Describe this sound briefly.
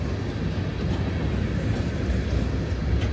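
Empty coal hopper cars of a freight train rolling past close by.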